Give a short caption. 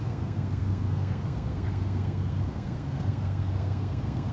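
Steady low rumble of distant engines, even in level throughout, with no distinct events.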